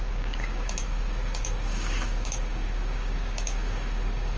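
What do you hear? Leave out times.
Scattered single clicks of a computer mouse as menu options are picked, over a steady low electrical hum.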